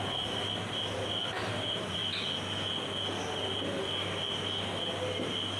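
Chirping insect: a steady high-pitched chirp pulsing evenly about three times a second over a low steady hum, with two faint clicks about one and a half and two and a half seconds in.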